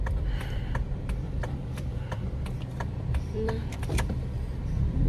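Hazard-light relay ticking steadily, about three clicks a second, inside a slow-moving car's cabin over the low rumble of the engine and road.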